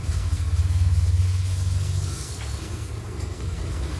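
Low, steady rumble of a motor running, louder for the first two seconds or so, then easing a little.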